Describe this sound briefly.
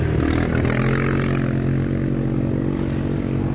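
Quad bike (ATV) engines running under load, revving up and easing off so the engine pitch rises and falls several times, as the quads come down a dirt slope and one passes close by.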